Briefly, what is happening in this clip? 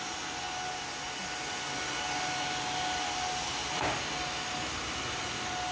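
Cordless stick vacuum cleaner running steadily with a constant whine as its floor head is pushed over the floor.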